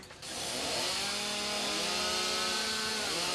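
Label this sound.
cut-off saw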